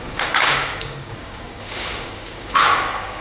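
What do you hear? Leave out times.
Table tennis rallies: the ball clicks sharply off the paddles and the table in quick back-and-forth runs of hits, with short pauses between points.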